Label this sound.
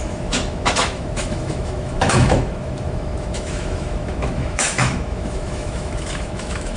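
car hood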